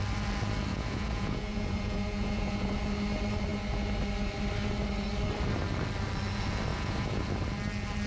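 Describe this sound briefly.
Quadcopter drone's electric motors and propellers whirring steadily, heard up close from a camera mounted on the drone as it hovers, the pitch shifting slightly now and then.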